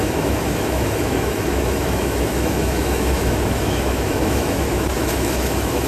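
High-pressure gas stove burner under a saucepan, burning with a steady low rushing noise that does not let up.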